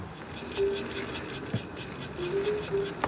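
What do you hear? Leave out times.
Hands patting down a person's clothing, in quick repeated light pats with the rustle of fabric, searching for hidden pineapple.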